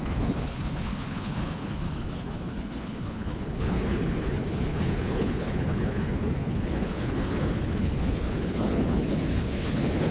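Sea surf breaking and washing up a beach, with wind rumbling on the microphone; the wash grows a little louder about four seconds in.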